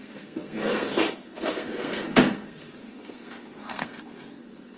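Cutlery clattering as a spoon is fetched from a kitchen drawer, which shuts with a sharp knock about two and a half seconds in, the loudest sound. Near the end there is a faint scrape as the spoon goes into a plastic tub of sugar.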